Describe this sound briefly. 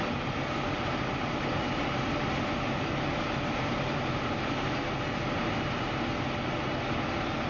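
Fire engine's diesel engine running steadily.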